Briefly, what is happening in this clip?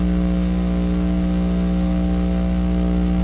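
Steady electrical mains hum, a low buzz with its overtones, over a faint hiss, unchanging throughout.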